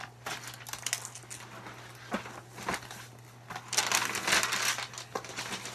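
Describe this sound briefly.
Paper rustling and crinkling in short spells, with scattered light clicks and taps, from handling a spiral sketchbook and markers while drawing.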